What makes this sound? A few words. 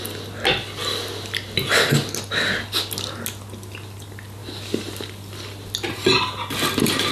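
cutlery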